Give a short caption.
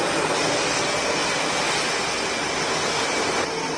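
F/A-18 Super Hornet jet engines running on a carrier flight deck.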